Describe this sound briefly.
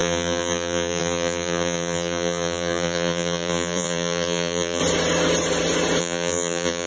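Wet-extraction vacuum motor running with a steady hum while its clear upholstery nozzle is drawn along a fabric car seat.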